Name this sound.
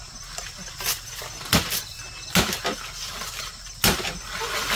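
cane cutting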